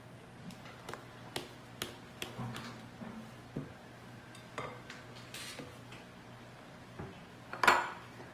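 Spatula knocking and scraping against glass mixing bowls while folding meringue into batter: a series of sharp clinks, the loudest one near the end.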